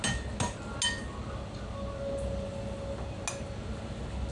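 Ceramic bowls and dishes clinking as they are handled on a stainless-steel counter: three quick clinks in the first second and one more about three and a half seconds in.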